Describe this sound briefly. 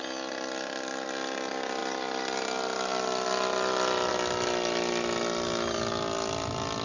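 Small propeller airplane's engine droning as it flies overhead, rising and falling in pitch and loudness as it manoeuvres.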